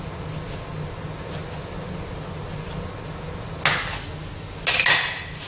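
Metal crinkle-cutter blade knocking on a granite countertop as it slices through a log of semolina dough: one sharp click about four seconds in, then two more close together a second later, over a faint low hum.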